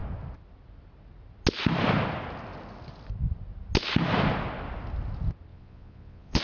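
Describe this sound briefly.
Ruger Precision Rifle in 6.5 Creedmoor firing a ladder of 147-grain ELD-M handloads.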